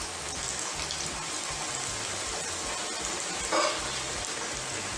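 Potato tikkis deep-frying in hot desi ghee in a kadhai: a steady, dense sizzle of bubbling fat, with one brief louder sound about four seconds in.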